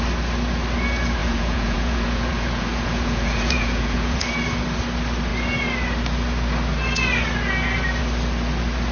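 Cat meowing faintly about six times, short calls that rise and fall in pitch, over a steady low hum.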